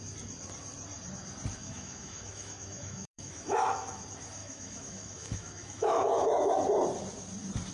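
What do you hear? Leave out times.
A dog barking repeatedly, in single barks and short runs of two or three.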